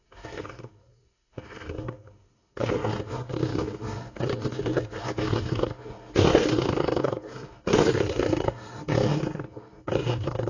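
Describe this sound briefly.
Lion roaring bout: a few short calls.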